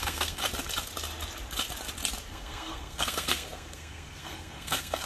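Wet concrete tipped from a bucket into a foundation trench, sliding out and splattering in about four short noisy bursts, with a steady low hum underneath.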